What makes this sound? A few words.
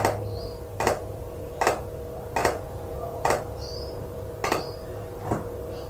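computer mouse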